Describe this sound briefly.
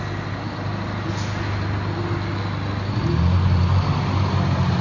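Fire engine's diesel engine running.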